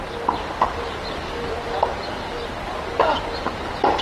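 Tennis rally on a hard court: ball struck by rackets and bouncing, heard as a series of sharp pops about a second apart, the loudest about three and a half seconds in.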